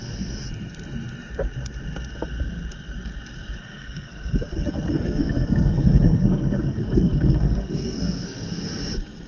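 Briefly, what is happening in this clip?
Scuba diver breathing through a regulator underwater.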